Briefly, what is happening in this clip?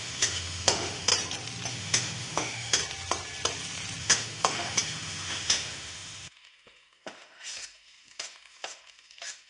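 Chopped garlic, ginger and onion sizzling in hot oil in a kadhai while a metal utensil stirs and taps against the pan in frequent sharp clicks.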